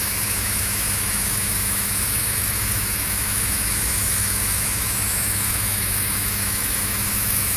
Shap, Penrith, UK - Rain on power lines
rain causing power lines to discharge. Zoom H2n.
England, United Kingdom, 3 January 2022